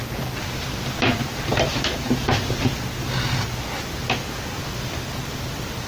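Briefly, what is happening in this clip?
Handling sounds on a desk: a few light taps and clicks.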